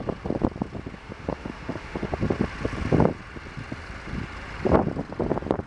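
Gusty wind buffeting the microphone, over the distant running of several vintage tractor engines at work ploughing.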